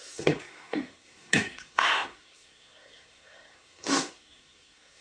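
A person sniffing and snorting several times in quick succession, then blowing her nose hard into a tissue about four seconds in; her nose is running from eating very hot, spicy noodles.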